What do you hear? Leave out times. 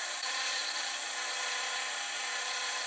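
Homemade bench machine, a saw motor shaft driving a drill chuck with a 12 mm bit, running steadily while wood is pressed onto the bit to cut mortises.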